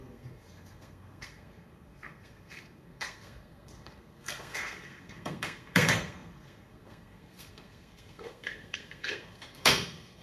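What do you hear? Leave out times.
Scattered plastic clicks and knocks as the intake grille and panel of a Daikin VRV ceiling cassette unit are unlatched and handled.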